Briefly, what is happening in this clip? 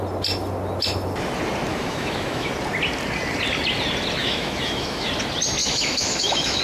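Outdoor wilderness ambience of animal calls.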